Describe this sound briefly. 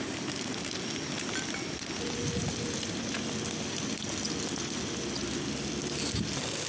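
Food sizzling as it cooks, with many small crackling pops over a steady hiss.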